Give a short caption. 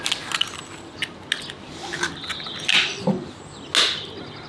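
Food preparation by hand: an irregular run of taps, clicks and knocks of utensils and dishes.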